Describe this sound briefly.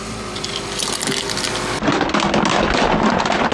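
Hard plastic toy truck cracking, snapping and crunching under a slowly rolling car tyre, in several bouts of dense sharp cracks with brief lulls between them.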